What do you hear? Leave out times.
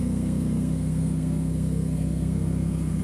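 Aprilia RS660's parallel-twin engine through a Mivv Delta Race exhaust, heard from on the bike while riding.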